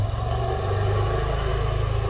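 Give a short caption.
Steady low rumble like a motor running.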